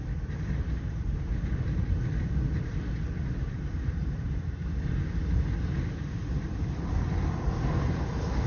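Strong wind buffeting the microphone: a gusty low rumble with no pitch to it.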